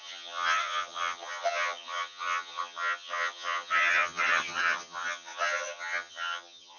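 Free-range chickens clucking in quick, repeated calls, about three a second, fading out near the end.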